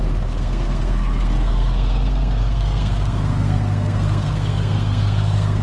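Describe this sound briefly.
Belarus MTZ-82 tractor's four-cylinder diesel engine running steadily, heard from inside the cab.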